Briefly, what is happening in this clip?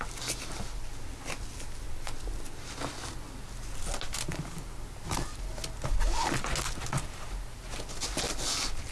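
A cat clawing and biting a glittery insect wand toy on a fabric-covered cushion.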